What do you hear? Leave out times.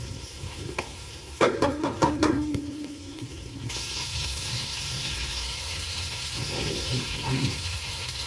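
Vegetables frying in hot oil in a metal wok with a steady sizzle, stirred with a wooden spatula that scrapes and knocks against the pan.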